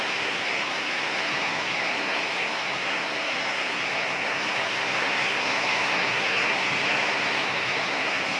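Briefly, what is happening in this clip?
Heavy typhoon rain with wind, a steady hiss of falling water.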